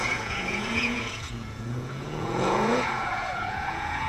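Car engine revving hard in rising surges while the tyres spin and squeal through a smoky drift. One long climbing rev runs through the first half, and a shorter one comes about three seconds in.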